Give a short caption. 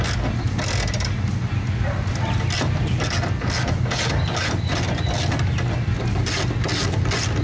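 Hand socket ratchet clicking in quick, irregular runs as bolts are driven into a tailgate hinge bracket.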